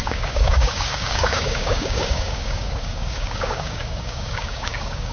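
Water splashing and sloshing as people wade and feel for fish by hand in a flooded rice paddy, with rice stalks brushing against them, and a low bump about half a second in.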